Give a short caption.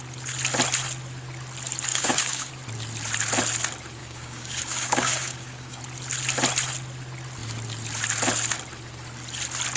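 Ram pump cycling.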